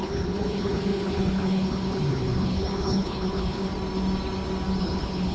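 Outdoor ambience of insects trilling steadily at a high pitch over a low, steady hum, with a few faint chirps.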